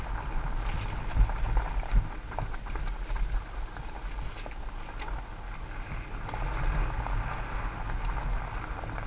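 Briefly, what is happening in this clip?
Fat-tyre mountain bike descending a rough dirt and rock singletrack: tyres running over the ground with frequent knocks and rattles from the bike over bumps, over a steady low rumble.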